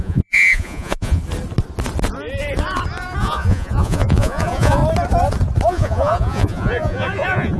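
A single short, loud referee's whistle blast about half a second in, then players shouting and calling across the pitch.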